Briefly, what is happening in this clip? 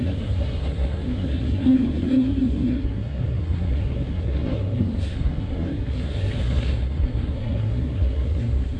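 Sawmill resaw line running.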